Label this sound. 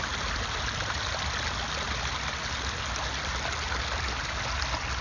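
stream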